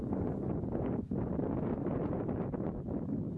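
Wind buffeting the microphone: an uneven low rumble with a brief drop in level not quite halfway through.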